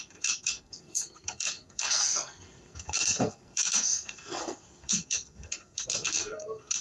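Twist-on wire nut being screwed by hand onto two stripped copper wires, making short, irregular bursts of crackling clicks as it turns and grips the conductors.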